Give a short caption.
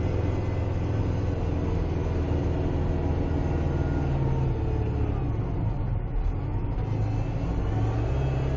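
Kubota tractor's diesel engine running steadily, heard from inside the cab as the tractor drives in high range, its pitch rising and falling a few times.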